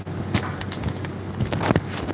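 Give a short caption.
Handling noise from a camera being moved and repositioned: a string of irregular clicks, taps and rustles.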